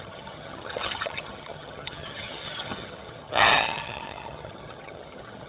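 A man's short, breathy sigh a little past halfway, over faint river water and a few light ticks near the start.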